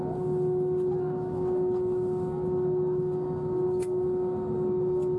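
Airbus A321-231's IAE V2500 engines at taxi idle, heard inside the cabin: a steady drone with one strong constant tone over a haze of cabin noise.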